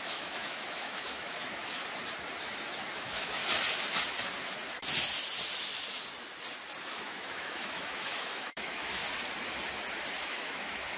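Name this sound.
insect net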